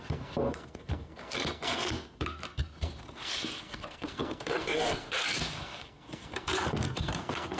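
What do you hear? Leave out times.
Cardboard packaging being opened and handled by hand.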